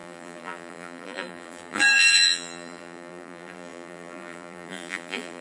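Steady hum of workshop machinery, broken a little over one and a half seconds in by a loud, high-pitched metallic squeal lasting about half a second. A few light clicks of tools on metal come near the end.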